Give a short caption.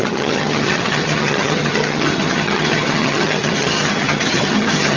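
Freight train cars (tank cars, gondolas and boxcars) rolling steadily past at close range: a continuous rumble of steel wheels on rail with clickety-clack over the rail joints.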